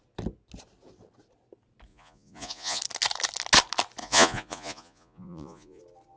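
A 2017 Donruss baseball card pack being torn open and its foil wrapper crinkled in the hands: a few light clicks, then a dense run of crackling about two and a half seconds in that lasts around two seconds.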